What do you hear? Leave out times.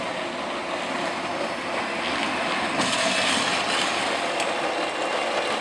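Power Wheels ride-on toy cars, a Porsche GT3 converted to 18 volts and a Dune Racer, driving on asphalt: a steady rolling and whirring of plastic wheels and small electric drive motors that grows louder as they approach.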